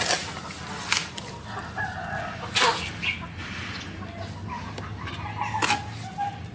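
Chickens clucking, and a rooster crowing in one long call through the second half. Over them a metal trowel scrapes and knocks against a metal basin as wet cement mortar is scooped and packed into a plastic mould, with several sharp clinks that are the loudest sounds.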